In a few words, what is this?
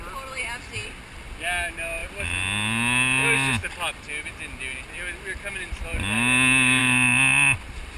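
cow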